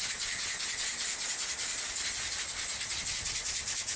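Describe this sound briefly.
A rapid, rattling flutter, a fast train of tiny pulses, standing in for a dragonfly's wings in flight.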